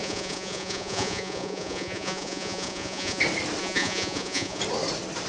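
Gillig Phantom transit bus on the move, heard from inside at the driver's seat: the engine and drivetrain run with a whine that drops in pitch about two seconds in, over rattling and clicking from the bus body and fittings.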